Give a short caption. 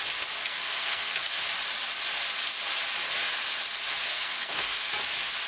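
Chicken, broccoli and sliced onion sizzling steadily in hot oil in a nonstick pan while being stirred and tossed with a spatula, with a few light knocks and scrapes of the spatula against the pan.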